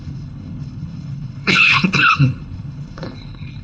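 A person coughing twice through an open webinar microphone, a little before halfway, over a steady low hum.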